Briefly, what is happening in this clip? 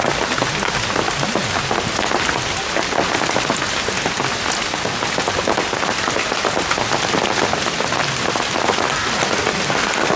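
Steady rain pattering, a dense stream of small drop ticks that keeps on without a break.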